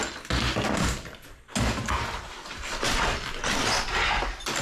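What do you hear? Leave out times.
Wall sheeting being pulled and torn off a steel stud wall frame by hand: an irregular run of knocks, thuds and scraping as the board breaks away and debris falls.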